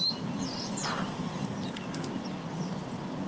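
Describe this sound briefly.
Wild birds calling.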